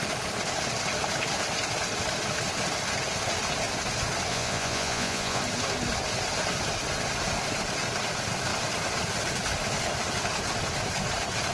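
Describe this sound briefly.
Steady rush of water from a submersible pump's discharge pipe, the full-bore jet splashing down onto wet, muddy ground.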